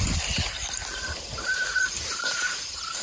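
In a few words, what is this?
elephant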